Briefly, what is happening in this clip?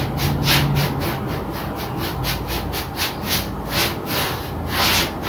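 Paintbrush stroked quickly back and forth along the edge of a wooden tabletop, brushing on a white finish.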